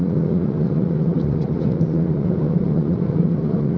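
Airbus A320's CFM56 jet engines at taxi idle heard from inside the cabin: a steady low hum and rumble.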